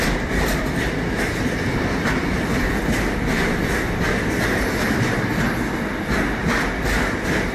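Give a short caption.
Container freight train's wagons rolling steadily past at the platform edge: a continuous wheel rumble with frequent clicks and clacks over the rail joints.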